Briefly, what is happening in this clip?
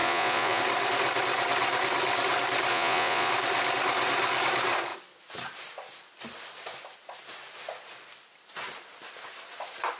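Electric sewing machine running steadily, stitching a straight seam through hammock fabric.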